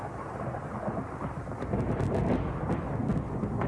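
Loud thunderstorm: rumbling thunder over steady rain, with sharp cracks about two seconds in and again near the end.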